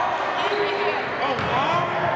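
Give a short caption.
Indoor basketball game sound: spectators talking and cheering, with a ball bouncing on the court and sneakers squeaking on the floor.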